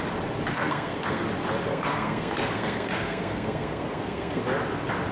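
Table tennis balls clicking off bats and table tops, a scattering of irregular single hits.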